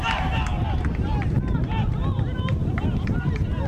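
Football players shouting and calling to each other on an outdoor pitch just after a goal, in short separate calls, over a steady low rumble.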